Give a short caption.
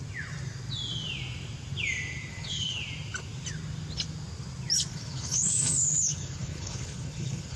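Infant long-tailed macaque squealing: a series of short, high calls that fall in pitch.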